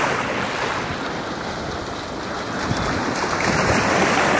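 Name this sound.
ocean waves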